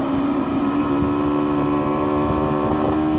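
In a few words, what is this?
motorcycle engine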